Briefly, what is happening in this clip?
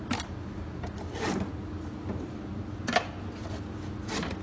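Steel lids being slid and set onto steel loaf tins: irregular scrapes and sharp metal clacks, a few louder knocks among them, over a steady low hum.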